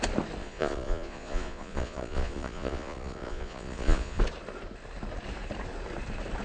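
Electric mountain bike rolling down a rough dirt trail: a constant tyre-and-trail noise with irregular knocks and rattles from the bike over bumps, and a low rumble of wind on the microphone.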